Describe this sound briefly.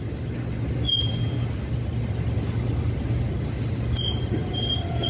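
A steady low rumble from a Herzog rail train's flatcars loaded with long welded rail rolling slowly past. Short, high-pitched metal squeals break in several times.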